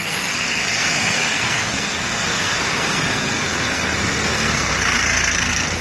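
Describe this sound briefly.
Street traffic made up mainly of city buses: Euro 5 diesel bus engines running as the buses move through, and cars passing.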